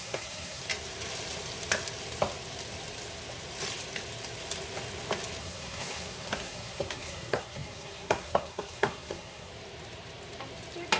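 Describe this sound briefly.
Canned sardines sizzling in oil in a frying pan on a gas flame, with a wooden spatula clicking and scraping against the pan as they are stirred.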